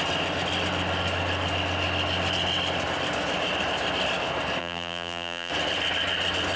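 Pair of GE diesel locomotives running as they pull the train slowly along: a steady low engine hum with a hiss above it.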